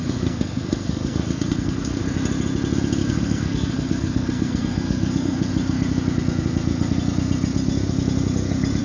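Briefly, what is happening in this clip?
Agria 4000S motor hoe's engine running steadily with a fast, even beat as the tiller is worked.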